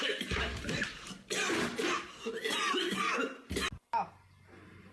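A man coughing and spluttering hard, a run of harsh, loud coughs and voiced gasps that lasts about four and a half seconds and stops abruptly; he is choking on a burning mouthful of noodles with mustard.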